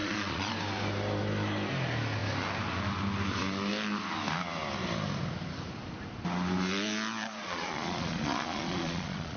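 Freestyle motocross dirt bike engine revving, its pitch climbing and dropping several times with the throttle. The level jumps up suddenly about two-thirds of the way through.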